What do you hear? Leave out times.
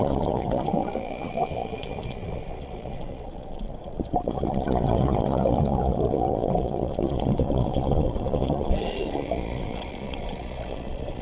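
Scuba diver breathing through a regulator underwater: four long exhalations of bubbling rumble, with quieter inhalations between them, each a faint hiss with a thin high whistle.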